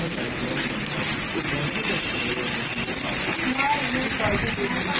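Chapli kababs sizzling in shallow oil on a tawa: a steady crackling hiss with fine irregular spits of fat throughout.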